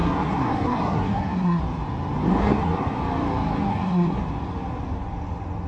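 A 2011 Jeep Grand Cherokee's 5.7-litre HEMI V8 is free-revved in park, heard from the driver's seat. It climbs sharply at the start and again about two and a half seconds in, toward the 3,500–4,000 rpm rev limiter, then falls back and begins to rise again near the end.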